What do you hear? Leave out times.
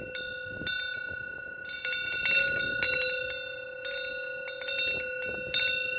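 A Korean temple wind bell (pungyeong) hanging from the eaves, ringing over and over as the wind swings its clapper, so its tones never die away. Strong gusts of wind rush past.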